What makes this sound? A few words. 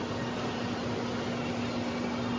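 air conditioning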